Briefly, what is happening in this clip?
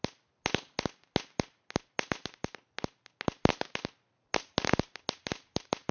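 'Fury' ground firework crackling as it sprays sparks: rapid strings of sharp little pops in dense clusters, broken by short pauses.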